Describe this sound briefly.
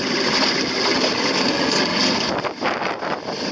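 Motorboat engine running steadily while towing, with water rushing past and wind on the microphone.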